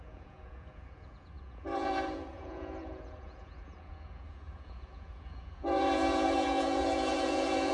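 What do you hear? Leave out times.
Locomotive multi-chime air horn.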